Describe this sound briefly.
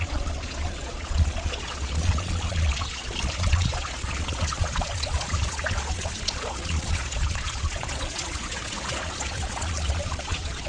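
Steady trickling and splashing of running water.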